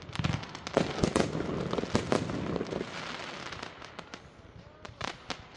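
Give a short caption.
Aerial fireworks firing in a continuous barrage: a rapid run of sharp bangs and bursts.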